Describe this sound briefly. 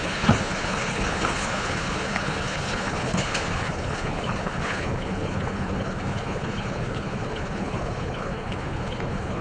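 Strong gusting hurricane wind buffeting the microphone with a heavy low rumble.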